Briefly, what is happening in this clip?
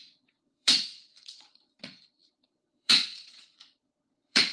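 Forged tomahawk chopping into a 2x4 stood on end on a log chopping block.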